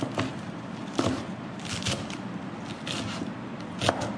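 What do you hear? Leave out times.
Large kitchen knife chopping a pile of gotu kola (pennywort) leaves on a wooden cutting board, each stroke a sharp knock of the blade through the leaves onto the wood.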